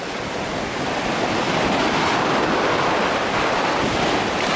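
Sea surf washing in over the shallows: a steady rush that swells louder around the middle.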